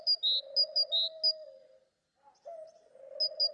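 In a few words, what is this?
dove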